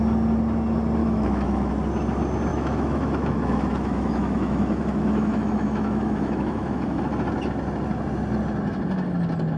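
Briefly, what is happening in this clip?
Caterpillar D9H crawler dozer's diesel engine revving up and running at high speed as the machine travels.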